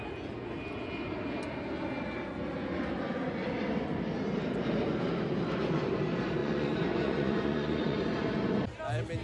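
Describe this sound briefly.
A propeller or jet airliner flying low overhead.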